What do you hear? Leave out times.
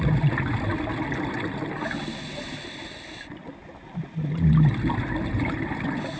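Scuba breathing heard underwater through a regulator.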